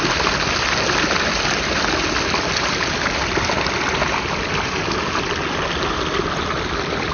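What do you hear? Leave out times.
Water draining out of a flooded rice paddy, running and trickling steadily between the rice plants.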